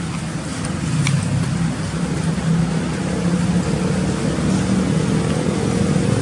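A motor engine running steadily, a low hum whose pitch rises slowly through the second half. A single sharp click about a second in.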